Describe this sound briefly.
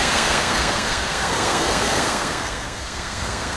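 Waves breaking on a shingle beach.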